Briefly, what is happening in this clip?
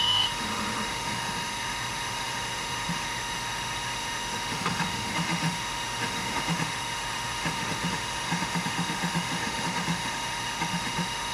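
Hitachi DK505-2 26 MB stepper-motor hard drive (1989) powering up: a few clicks.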